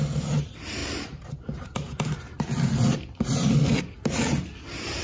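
Putty knife scraping and rubbing caulk across a textured wall in a series of short strokes, filling a crack.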